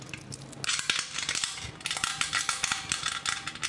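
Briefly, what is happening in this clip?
Stainless steel fittings clinking and rattling as a ball valve is handled and fitted onto a fermenter's port.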